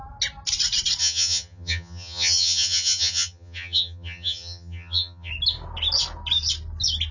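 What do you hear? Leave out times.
Long-tailed shrike singing: a fast, varied run of short chirps and whistled notes, broken several times by scratchy chattering passages.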